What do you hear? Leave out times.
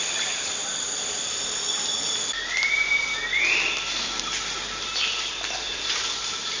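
Tropical forest insects shrilling steadily in several high, even tones.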